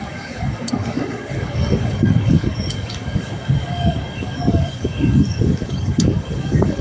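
Wind rumbling over the microphone and bicycle tyres rolling on asphalt while riding: an uneven, gusting low rumble that swells to its loudest near the end.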